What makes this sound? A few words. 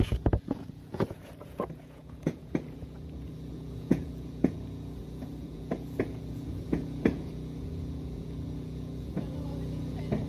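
pressure washer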